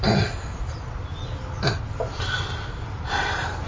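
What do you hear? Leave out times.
Scattered clicks, knocks and short scrapes of hand work on metal under the hood of a truck as a radiator hose clamp is tightened, over a low steady hum.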